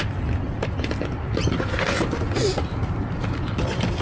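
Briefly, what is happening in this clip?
Scattered light clicks and taps, a dozen or so at uneven intervals, from small hard objects being handled: a diecast model car and its plastic packaging. A faint steady background hiss runs underneath.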